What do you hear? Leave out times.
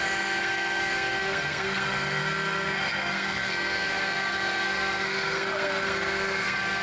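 CNC vertical milling machine running, its spindle driving a small end mill through a metal block clamped in a vise: a steady high whine.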